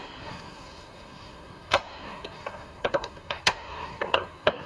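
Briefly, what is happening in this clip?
Sharp metal-on-metal taps and knocks on a pitman arm puller clamped under heavy tension on a steering gearbox's pitman shaft. The blows shock the tapered pitman arm loose.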